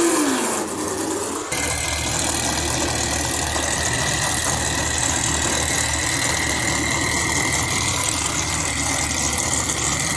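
Turbocharged Hyundai 4G63 four-cylinder in a drag-race Fox-body Mustang held at high revs at the end of a burnout, its pitch falling as the revs come down in the first second. After a cut about two seconds in, the engine runs steadily at low revs with a steady high whine over it.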